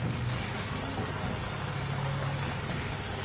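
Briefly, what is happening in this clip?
Sliced zucchini and onion sizzling steadily in a frying pan with the marinade sauce. A wooden spatula stirs them, knocking lightly against the pan a few times.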